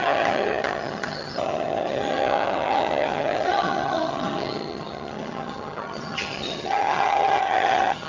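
Basketball bouncing on a hardwood gym floor during play, with players shouting to each other, all echoing in a large sports hall. The loudest stretch comes near the end.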